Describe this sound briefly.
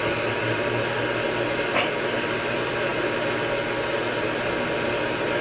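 Steady fan hum and hiss from running equipment.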